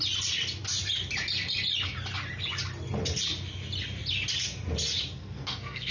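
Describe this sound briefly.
A colony of budgerigars chattering.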